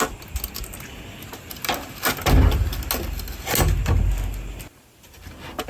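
Scattered light clicks and knocks from handling the opened Starlink dish's plastic housing, with louder knocks about two and a half and three and a half seconds in.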